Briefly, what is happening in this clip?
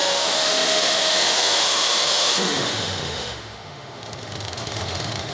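Supercharged engine of a four-wheel-drive pulling truck at full throttle through a pull.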